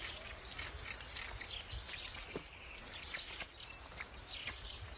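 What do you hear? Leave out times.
Red-necked tanager (saíra militar) singing: a fast, unbroken run of very high, thin twittering notes.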